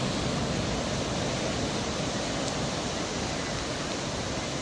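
Sea surf breaking and washing up a sandy beach, a steady rushing noise.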